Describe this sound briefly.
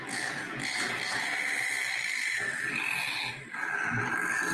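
Recorded razorbill calls played back.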